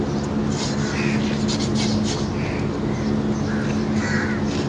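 Crows cawing, several short calls about a second and a half apart, over a steady low mechanical hum.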